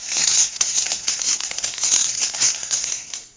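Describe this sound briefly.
Plastic packaging crinkling and crackling steadily as it is handled and pulled open.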